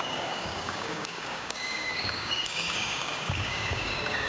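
Table tennis balls clicking off rackets and tables in rallies, with many short, high ringing pings at several different pitches from balls on more than one table.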